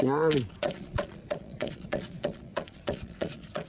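A knife chopping food on a wooden board with steady sharp knocks, about three a second.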